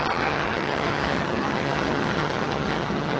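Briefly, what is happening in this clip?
Jet engines of an F-16 and an F-86 Sabre flying past together in formation.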